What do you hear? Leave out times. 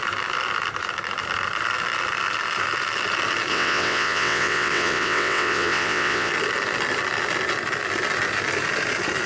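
Model train running along its track.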